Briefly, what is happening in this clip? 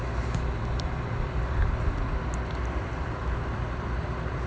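Steady low rumble with hiss, and a few faint clicks scattered through it.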